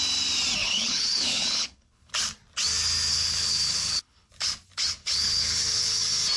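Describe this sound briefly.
Cordless drill boring through a hardwood beam, drilling a row of holes to join into a wire slot.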